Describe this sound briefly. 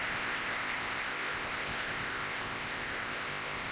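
Isuzu NKR 71 truck's turbocharged diesel engine idling.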